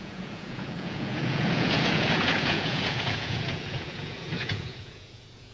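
A convertible car driving up a dirt road and pulling off into brush: the noise of its engine and tyres swells to a peak with rapid crunching and crackling, then dies away as it comes to a stop near the end.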